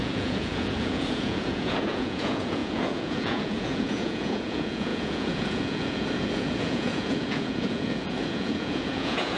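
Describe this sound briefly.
Freight train of container flat wagons rolling past: a steady rumble of wheels on rail, with clickety-clack at the rail joints.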